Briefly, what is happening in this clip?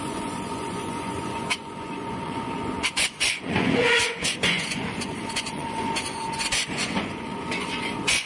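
Forging-shop machinery running with a steady hum.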